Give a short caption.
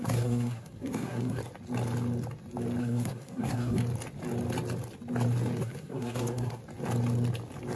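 Wanke Sally 5 kg semi-automatic washing machine agitating a load in soapy water on its heavy wash setting.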